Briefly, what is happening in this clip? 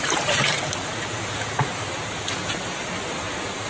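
Water splashing and dribbling in a cracked plastic bucket as fish are handled in it, in two short bursts, over a steady rush of running water.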